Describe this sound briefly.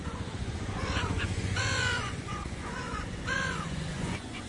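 Black-headed gulls giving harsh, raucous calls.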